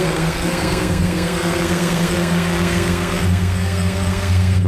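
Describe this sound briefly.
Quadcopter's electric motors and propellers droning steadily, heard from the camera on board as it hovers.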